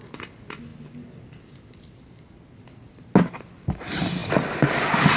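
Plastic slime containers being handled: a sharp knock about three seconds in, then rustling and light clicks as they are moved about.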